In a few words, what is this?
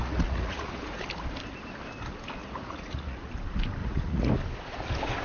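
wind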